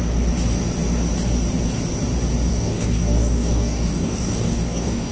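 Steady low mechanical rumble with a faint high-pitched whine above it, and a few faint clicks from a telescopic fishing rod being handled.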